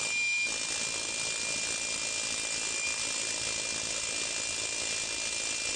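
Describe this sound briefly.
Jet JMD-18 mill-drill running two stacked high-speed-steel slitting saws through a 4140 steel bar, cutting a slot pass by pass.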